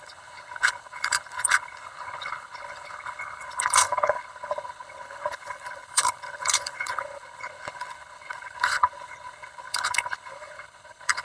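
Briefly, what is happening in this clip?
Scattered light clicks and taps of small objects being handled on a desk, about ten in all and irregularly spaced.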